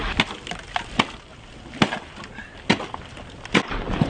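A series of about six sharp knocks, irregularly spaced roughly a second apart.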